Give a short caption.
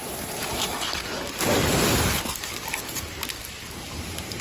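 A dog sniffing and nosing at a hollow, rotting log held in someone's hands, with light rustling from the log being handled.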